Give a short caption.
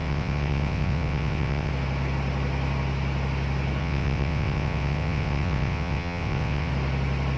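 Boat engine running steadily under way.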